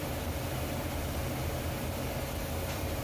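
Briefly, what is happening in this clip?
Volvo B9TL Enviro 400 double-decker bus on the move, heard from the upper deck: a steady low drone of the six-cylinder diesel engine and road rumble.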